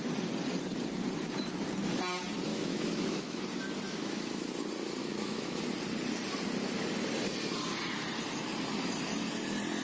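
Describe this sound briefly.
Busy road traffic: motorcycle, car and truck engines running and passing in a steady, continuous din.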